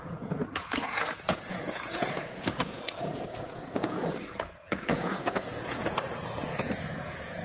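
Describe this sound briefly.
Skateboard wheels rolling on concrete.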